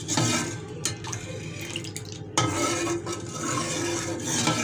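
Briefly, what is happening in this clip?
Steel ladle stirring thin, simmering masoor dal in a metal cooking pot, knocking and scraping against the pot's sides several times.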